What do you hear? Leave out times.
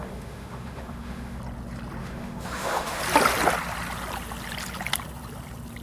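Underwater water ambience: a steady low rumble with brief swishes of moving water now and then.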